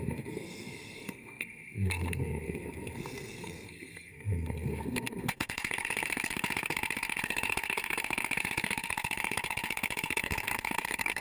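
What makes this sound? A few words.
hydraulic breaker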